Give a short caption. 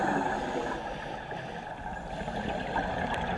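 Steady underwater noise with gurgling, picked up through an action camera's waterproof housing.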